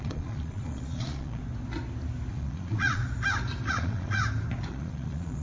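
A bird's harsh call, repeated four times about half a second apart in the second half, over a steady low hum.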